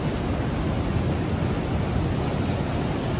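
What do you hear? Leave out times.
Waterfall (Johnston Canyon's lower falls) pouring into its plunge pool.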